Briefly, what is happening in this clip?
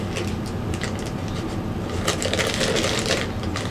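Packaging being opened by hand.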